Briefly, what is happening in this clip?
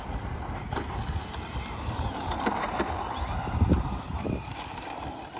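An electric RC rally car driving on an asphalt street, mixed with the noise of a full-size car passing.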